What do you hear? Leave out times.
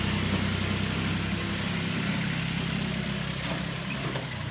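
Engine of a small truck loaded with sacks of rice paddy.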